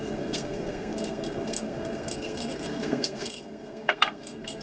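Small glass clinks and rattles from a Ramune soda bottle, its glass marble knocking inside as the bottle is tipped to drink and set down on the table, over a steady low rushing noise that fades out a little after halfway.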